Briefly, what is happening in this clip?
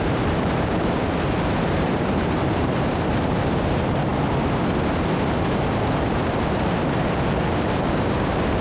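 Steady rush of wind over the wing-mounted microphone of a Cessna 140A in flight, with the drone of the light plane's engine and propeller underneath, unchanging throughout.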